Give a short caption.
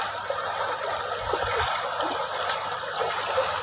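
Shallow stream running over rocks, a steady rush of water.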